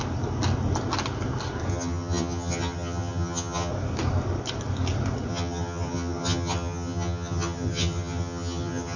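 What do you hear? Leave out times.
Close-up mouth sounds of a person eating by hand: chewing and biting, with many sharp, irregular clicks and crunches. A steady low hum runs underneath.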